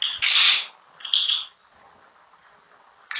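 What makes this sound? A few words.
chips crunching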